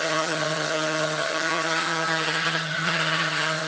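Electric orbital sander running at a steady pitch as it sands the cut edge of a birch butcher-block tabletop, rounding it to a soft bevel.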